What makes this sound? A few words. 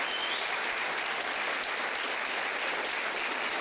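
applause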